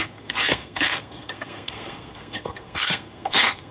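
Traxxas Rustler's steering servo whirring in short, quick bursts as it snaps the front wheels from side to side: five brief whirs, three close together in the first second or so and two more about three seconds in.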